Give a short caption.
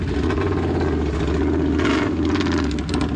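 Can-Am ATV engine running steadily under way.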